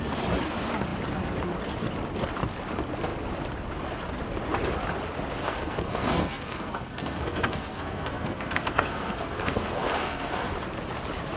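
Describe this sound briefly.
Wind buffeting the microphone over water rushing along a sailing yacht's hull under way, with a few brief louder surges.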